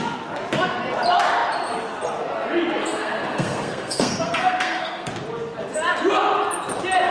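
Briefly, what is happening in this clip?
Volleyball rally in a gymnasium: the ball is struck with sharp smacks again and again, among shouts from players and spectators, echoing in the large hall.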